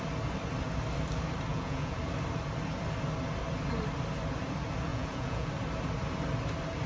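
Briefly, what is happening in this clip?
Steady low hum and rush of commercial kitchen equipment running, with faint steady tones above it.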